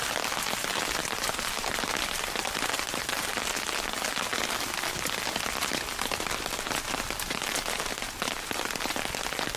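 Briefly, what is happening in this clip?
Steady rain pattering, a dense crackle of many fine drops.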